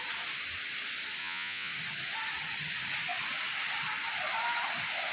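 Steady hiss of rushing water from a waterfall, an even rush without breaks.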